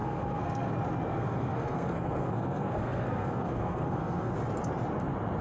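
Patrol car being driven at speed: a steady rush of engine, tyre and wind noise heard from a body camera inside the cabin.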